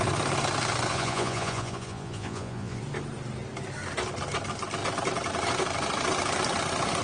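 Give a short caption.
Sewing machine running steadily while stitching the layered paper and fabric of a songkok cap.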